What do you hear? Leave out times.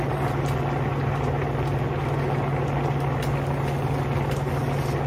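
Pot of potato-and-carrot stew broth bubbling steadily at a boil, over a steady low hum.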